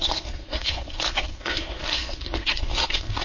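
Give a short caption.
Close-up eating sounds of a person chewing and crunching food: a steady run of irregular, crisp crunches and wet chewing clicks.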